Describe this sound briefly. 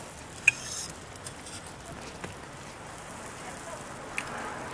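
Hotteok frying in oil on a flat steel griddle, a steady sizzle, with sharp metallic clicks and scrapes now and then as a steel hotteok press and spatula strike and slide on the griddle.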